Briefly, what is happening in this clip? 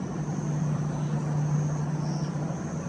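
Outdoor ambience.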